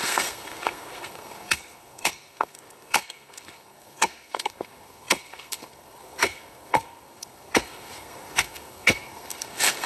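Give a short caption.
Hatchet chopping a point onto a wooden stake held upright on a chopping stump.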